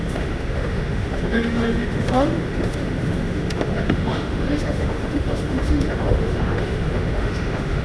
Central Station, The Hague, The Netherlands - Commuters
Recorded at the entrance of The Hague Central station with Soundfield st450 microphone.